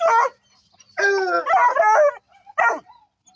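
Hunting hound barking in a run of loud pitched bays, the longest about a second, with short gaps between the calls.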